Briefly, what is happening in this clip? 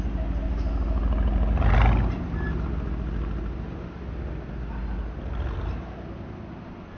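Lamborghini Huracan Performante's V10 pulling away.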